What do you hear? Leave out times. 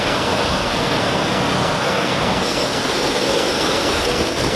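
1977 Gleaner M2 combine running while it harvests corn.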